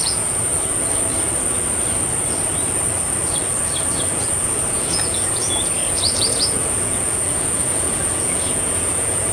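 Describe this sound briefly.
Steady, high-pitched drone of insects, with short bird chirps scattered throughout.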